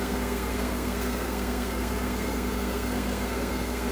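Steady low machine hum with a faint high whine, unchanging throughout.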